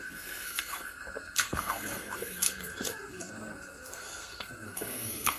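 A person chewing and biting mouthfuls of duck curry (nganu thongba) with rice, with several sharp clicking bites spread through.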